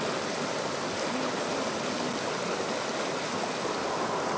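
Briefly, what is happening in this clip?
Muddy floodwater rushing steadily over rocks, a stream swollen by heavy rain.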